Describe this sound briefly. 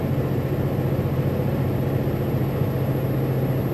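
Steady low drone of a pickup truck's engine and tyres while cruising on a paved road, heard from inside the cab.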